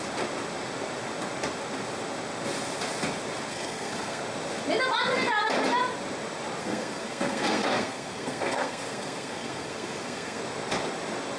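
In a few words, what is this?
kitchen sounds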